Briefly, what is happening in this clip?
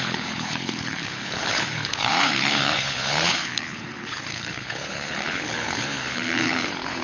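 Motocross dirt bike engines revving hard, pitch climbing and falling over and over as they accelerate, shift and back off through the turns, with the sound changing abruptly several times.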